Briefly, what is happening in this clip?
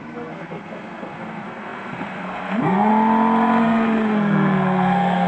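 Radio-controlled model airplane's engine making low passes overhead.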